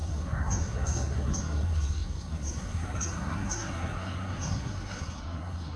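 A bird chirping over and over, short high chirps about twice a second, over a steady low rumble.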